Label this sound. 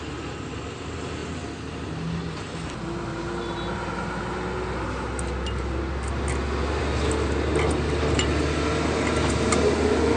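hammer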